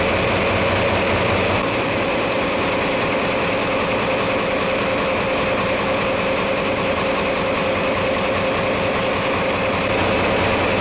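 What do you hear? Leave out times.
Steady drone of running machinery in a ship's engine room.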